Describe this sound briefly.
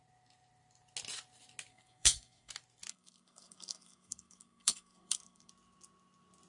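Clear plastic makeup packaging and cap handled close up: scattered sharp plastic clicks and taps with a short scratchy rustle.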